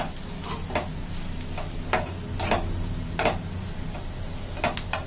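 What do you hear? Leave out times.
A spatula stirring onion, ginger and garlic frying in oil in a pan, clicking and scraping against the pan at irregular intervals, over a steady low hum.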